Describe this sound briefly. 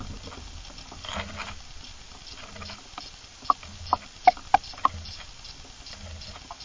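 A small bass being landed and unhooked on a bass boat.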